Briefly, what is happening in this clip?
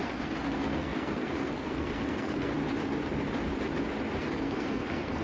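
Steady hiss of heavy rain falling, with a low steady hum underneath.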